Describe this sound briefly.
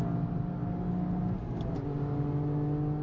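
Toyota GR Yaris's turbocharged 1.6-litre three-cylinder engine through an Aulitzky aftermarket exhaust, heard from inside the cabin while driven hard at speed.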